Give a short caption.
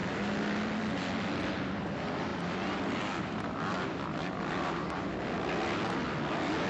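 Several motocross bikes racing together on a dirt track, their engines revving up and down in pitch.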